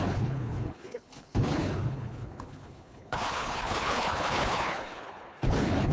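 Explosions going off one after another. A blast dies away near the start, then three more sudden blasts come about one, three and five seconds in, each rumbling on and fading over a couple of seconds.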